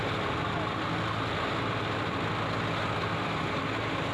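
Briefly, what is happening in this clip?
A fishing boat's engine runs with a steady hum, over rushing wind and water.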